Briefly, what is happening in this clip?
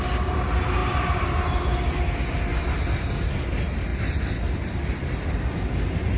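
Freight train cars rolling past: a steady loud rumble of steel wheels on the rails with clickety-clack over the joints.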